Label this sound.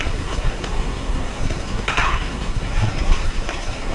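paintball marker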